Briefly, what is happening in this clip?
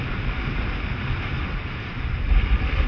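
Skis or board sliding fast over groomed snow, a continuous hissing scrape, with wind buffeting the microphone in low gusty rumbles.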